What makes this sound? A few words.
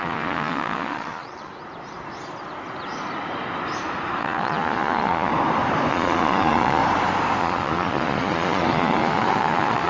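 ambient noise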